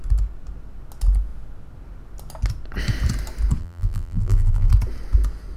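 Single computer-keyboard keys tapped at irregular intervals, short separate clicks with dull low thuds: one-key shortcuts rather than running typing. A brief rustle comes about three seconds in.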